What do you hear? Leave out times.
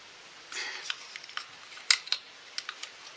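Small, sharp metal clicks and taps at irregular intervals as needle-nose pliers work small parts inside a vintage Husqvarna chainsaw's carburettor and handle area.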